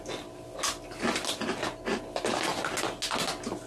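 Crunchy Rancheritos tortilla chips being bitten and chewed, mixed with the plastic chip bag crinkling as a hand reaches into it; irregular crisp crunches and rustles.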